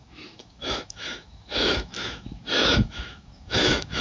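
Breathing close to the microphone: short breaths, in and out, about one full breath a second, the stronger ones a little over a second apart.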